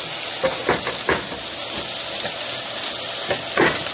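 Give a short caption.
Sliced bell peppers sizzling in olive oil in a frying pan, a steady hiss, nearly done. A few sharp knocks of a spatula against the pan break in.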